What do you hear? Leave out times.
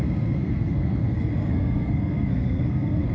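Steady cabin noise inside a Boeing 737-900ER in flight: its CFM56-7B jet engines and the airflow make a deep, even rumble, with a thin steady whine above it.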